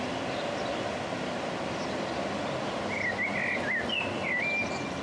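A songbird sings one short phrase of quick, varied warbling notes just past the middle, over a steady outdoor rushing noise.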